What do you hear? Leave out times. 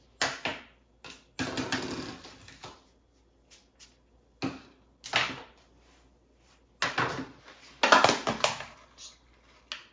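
Handling noises of hair styling.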